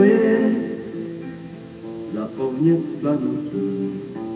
praha, museum of communism - muzeumssong